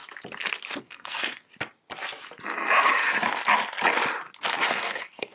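Clear plastic packaging of a mini diamond painting sticker kit crinkling and rustling as it is handled, in irregular bursts that are loudest a few seconds in.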